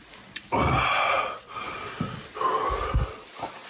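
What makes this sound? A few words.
breathing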